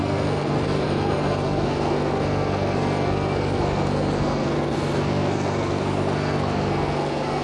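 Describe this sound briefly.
Heavy engine idling steadily: a low, even hum with a constant rushing noise over it.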